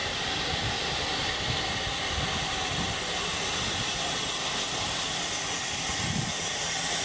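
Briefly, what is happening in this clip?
Steam locomotive LSWR M7 tank engine No. 30053 hissing: a loud, steady hiss of escaping steam.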